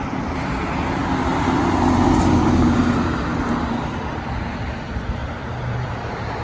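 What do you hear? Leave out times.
Road traffic at an intersection.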